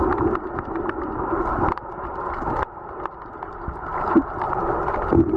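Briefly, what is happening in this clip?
Muffled underwater sound picked up through a camera's waterproof housing.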